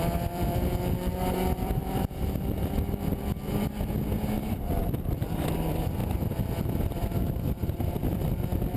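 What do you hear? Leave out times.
Mazda MX-5's four-cylinder engine pulling hard on track.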